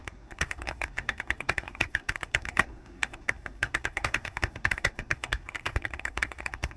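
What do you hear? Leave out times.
Fast, continuous typing on an Akko MOD007 mechanical keyboard modded with an FR4 plate, PE foam and tempest tape, fitted with NK Silk Black linear switches and XDA-profile PBT keycaps. The rapid key clacks pause briefly a few times.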